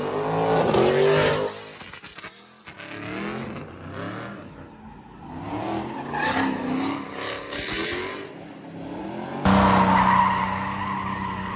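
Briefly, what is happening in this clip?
A car's engine revving up and down during burnouts.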